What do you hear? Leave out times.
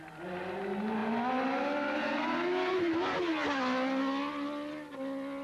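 Racing car engine rising in pitch as it accelerates toward the listener.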